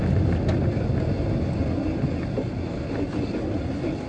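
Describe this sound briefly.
Car driving on an unpaved gravel track, heard from inside the cabin: a steady rumble of tyres and engine, with scattered short clicks.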